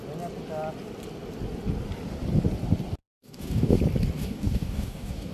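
Wind buffeting the microphone: an uneven low rumbling that gusts louder in the second half. It cuts out completely for a moment about two-thirds of the way through.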